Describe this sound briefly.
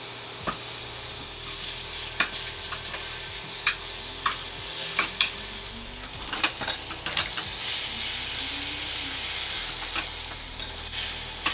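Beef short ribs sizzling steadily as they sear in hot oil in a frying pan, with scattered clicks and knocks as tongs turn the ribs against the pan.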